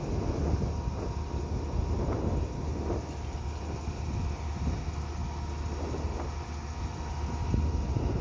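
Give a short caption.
Engine of a flatbed crane truck running steadily, with a faint steady whine over it, while its truck-mounted knuckle-boom crane holds a load.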